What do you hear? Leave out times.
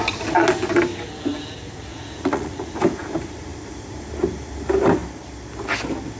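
Irregular knocks, clatters and scrapes as a bus side skirt panel is handled and fitted against the bodywork, in several short clusters.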